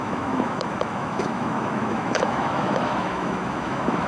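Steady, faint outdoor hiss of distant traffic, with a few light, sharp clicks at irregular moments.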